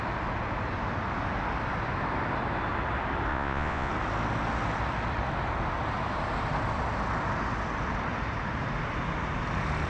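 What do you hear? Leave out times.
Steady road traffic running on a multi-lane road.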